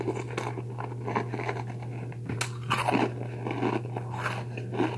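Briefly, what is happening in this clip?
Someone chewing a mouthful of crunchy breakfast cereal, with irregular crisp crunches, over a steady low hum.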